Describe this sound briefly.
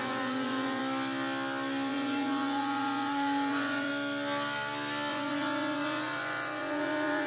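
Polaris RZR Pro R big-bore four-cylinder engine pulling hard on a dyno on a prototype 3D-printed 68 mm throttle body. Its pitch climbs slowly and steadily up through the revs.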